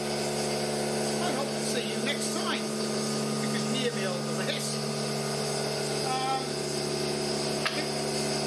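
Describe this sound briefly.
A man talking over a steady hum that shifts in pitch a few times.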